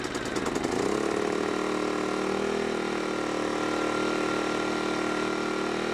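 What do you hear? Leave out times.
Earthquake IG800W inverter generator's small four-stroke engine being pull-started on choke: a few light clicks.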